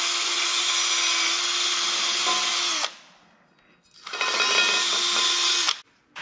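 Cordless drill running against a steel brake caliper bracket, a steady whine with a scrubbing hiss: one run of about three seconds, a second's pause, a second run of under two seconds, then a brief blip.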